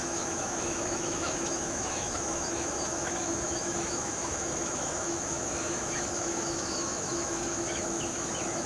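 Steady, high-pitched drone of an insect chorus, with a few faint bird chirps and a low steady hum underneath.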